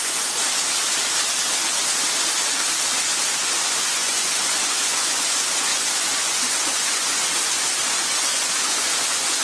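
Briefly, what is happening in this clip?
Waterfall pouring down a rock face: a loud, steady rush of falling water that never breaks or changes.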